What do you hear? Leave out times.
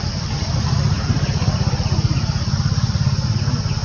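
Steady low rumble, with a faint, even insect drone high above it.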